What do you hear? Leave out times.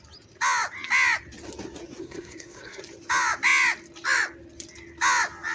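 A flock of house crows cawing: many short calls, singly and in quick runs of two or three, at irregular intervals.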